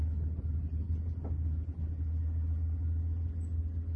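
Open safari game-drive vehicle's engine running with a steady low rumble as the vehicle drives.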